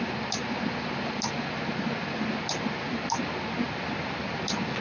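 Computer mouse button clicking: about six short, sharp clicks at uneven intervals, faint over a quiet background.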